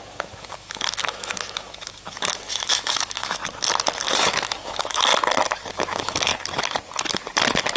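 Shiny foil wrapper of a 2011 Bowman Draft baseball card pack being torn open and crinkled by hand: a dense run of irregular crackles starting about a second in.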